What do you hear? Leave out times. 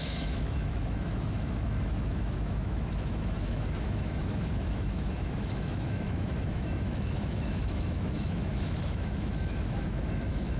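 Empty coal hopper cars of a freight train rolling past close by: a steady low rumble with the clatter of wheels over the rail joints.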